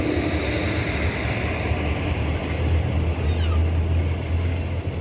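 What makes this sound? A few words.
train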